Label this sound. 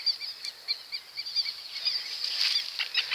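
cattle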